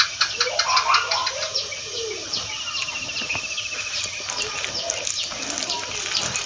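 Thick dal poured from a steel bowl onto rice, then the rice squished and mixed by hand, with faint wet sounds. High chirps and a short trill sound in the background.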